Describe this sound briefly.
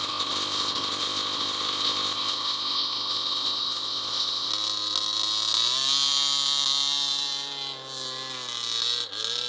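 Staufenbiel F1 Cat RC racing catamaran's small engine running at speed on the water. Its pitch rises and falls with the throttle.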